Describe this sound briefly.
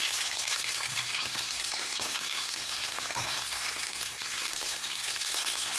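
Chicken lollipop pieces shallow-frying in hot oil in a kadai: a steady sizzling hiss with a few sharp clicks.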